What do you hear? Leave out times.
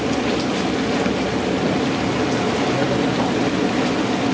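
Chicken pieces sizzling steadily in a hot iron kadai as they fry with sauce.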